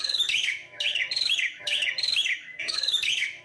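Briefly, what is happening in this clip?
Javan myna calling over and over.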